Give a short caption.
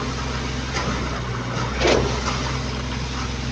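Concrete pump's engine running steadily.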